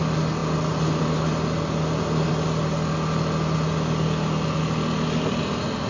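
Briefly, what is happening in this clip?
Norman 20 Conquest cruiser's engine running at low speed.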